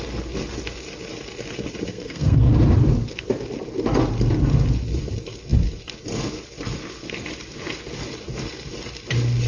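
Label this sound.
frying eggs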